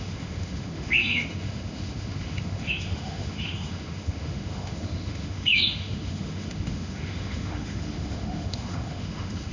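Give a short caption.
Red-whiskered bulbuls (jambul) calling.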